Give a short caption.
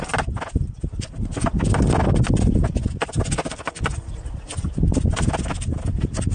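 Chef's knife chopping an onion on a wooden cutting board.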